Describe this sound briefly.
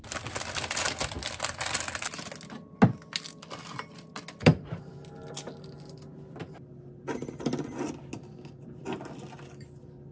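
Kitchen salad-making sounds.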